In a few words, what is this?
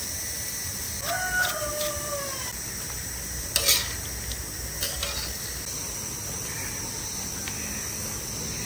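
cookware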